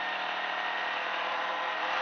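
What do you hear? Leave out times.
Stock car's V8 engine running hard at speed, heard from inside the cockpit over steady wind and road noise. The engine pitch drifts slowly up and down through the lap.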